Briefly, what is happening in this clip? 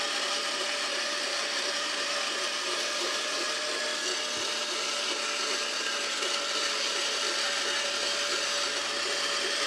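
Two light clicks.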